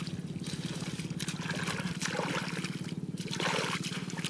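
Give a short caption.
Hands squelching and sloshing through wet mud and shallow water, in irregular splashes, with a steady low hum underneath.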